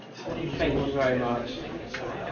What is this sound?
Soundscapes > Indoors
genteel pub restaurant chatter, happy, peaceful, lively conversation
Country pub atmos, south east England, 9pm. People laughing and chatting, occasional sounds of plates and cutlery, good natured walla
happy, clinking, pub, England, lively, people, restaurant, drink, chat, laughter